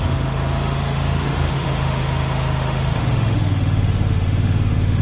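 Small duck boat's mud motor running hard under way, pushing the hull through lily pads. The engine note dips slightly about three seconds in.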